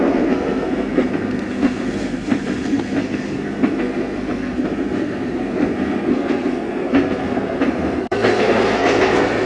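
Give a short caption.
Passenger train running on the rails: a steady rumble with scattered clicks of the wheels over rail joints.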